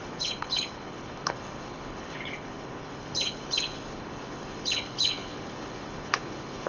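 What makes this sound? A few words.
bird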